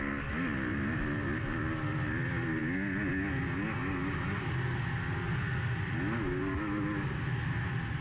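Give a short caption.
Single-cylinder four-stroke dirt bike engine at race pace, its pitch repeatedly climbing under throttle and dropping off as the rider shifts and backs off for corners and jumps, heard from the rider's onboard camera.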